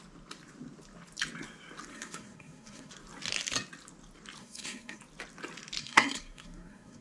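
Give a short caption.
A person eating a meal by hand.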